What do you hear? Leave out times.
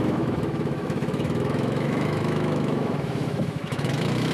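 Small boat engine on an outrigger fishing boat running steadily.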